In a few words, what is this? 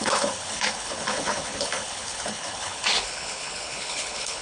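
table saw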